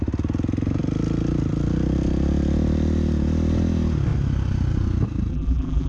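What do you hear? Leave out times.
Motocross bike engine running up close, revving up and down with the throttle.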